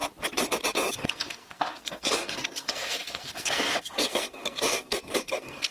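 A person slurping noodles and chewing, close to the mic: quick wet mouth clicks and smacks throughout, with several longer slurps drawing noodles in, the strongest about two and a half and three and a half seconds in.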